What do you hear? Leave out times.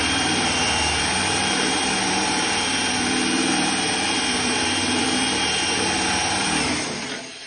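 Power drill turning a titanium-coated step drill bit through 1.0 mm stainless steel sink metal, cutting dry with a steady high whine over the motor; the friction heats the steel red-hot.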